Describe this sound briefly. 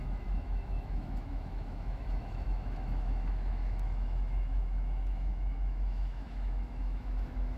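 A pair of EMD diesel locomotives rolling slowly past.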